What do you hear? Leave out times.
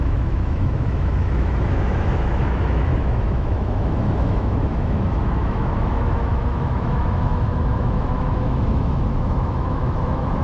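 City street traffic heard from a bicycle riding along the road, a continuous rush with a steady low rumble underneath.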